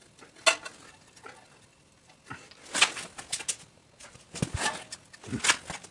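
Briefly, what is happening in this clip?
Irregular metallic clicks and clinks of a small socket wrench being fitted to and worked on exhaust-side bolts, with several sharper taps spread through.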